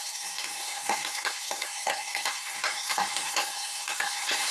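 Chopped vegetables sizzling in hot oil in a pressure cooker pot, with a steel spoon repeatedly clicking and scraping against the pot as they are tipped in and stirred.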